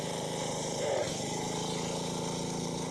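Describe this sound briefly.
Honda GCV160 single-cylinder lawn-mower-type engine on a pressure washer being pull-started on choke after a carburetor replacement: a few short clicks from the recoil.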